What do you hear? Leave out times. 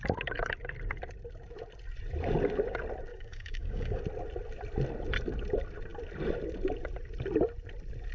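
Sea water heard through a submerged camera: a steady low rumble with irregular bubbling and scattered sharp clicks.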